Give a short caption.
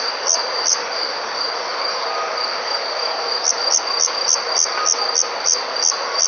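Night insects chirping.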